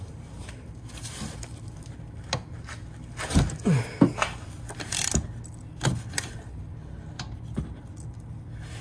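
A ratchet with a 13 mm socket working a rear brake caliper bolt loose: scattered metallic clicks and clanks, the loudest cluster about three and a half to four and a half seconds in, over a steady low hum.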